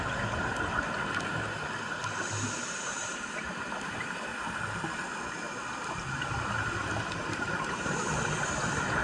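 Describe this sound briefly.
Underwater sound of scuba diving.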